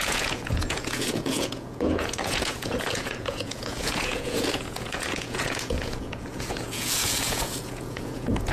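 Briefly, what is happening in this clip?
Clear plastic zip-top bags crinkling and rustling as they are handled, with irregular clicks and knocks from plastic supplement tubs, their lids and a scoop while pre-workout powder is scooped out.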